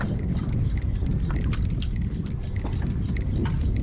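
Low, steady rumble aboard a small fishing boat, with irregular light clicks and knocks several times a second.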